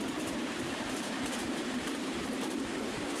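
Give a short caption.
Miniature railway train running along the track: a steady rumble of wheels on rails, with faint irregular clicks.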